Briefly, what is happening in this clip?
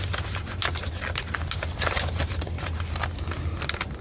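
Crinkled notebook paper and washi tape rustling and crackling as hands press and smooth the tape down along a page edge: scattered small crackles.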